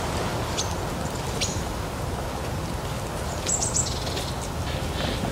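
A few short, high chirps from small woodland birds such as tits and nuthatches, including a quick cluster about two-thirds of the way through, over a steady low outdoor rumble.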